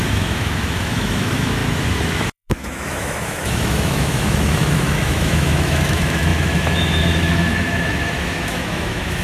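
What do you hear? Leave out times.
Road traffic noise.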